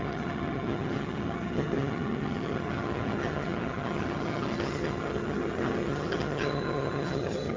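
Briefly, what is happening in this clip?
Colour office photocopier running an enlarged copy job.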